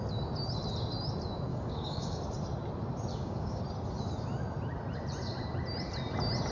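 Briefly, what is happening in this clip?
Forest birdsong: many small birds chirping in quick, high notes throughout over a steady background hiss.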